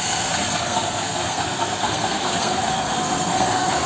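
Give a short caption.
Small diesel locomotive of a narrow-gauge sugar-cane railway, running as it pulls empty cane wagons toward the listener. It grows steadily louder as it comes closer.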